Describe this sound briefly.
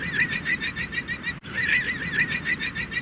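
Llama calling.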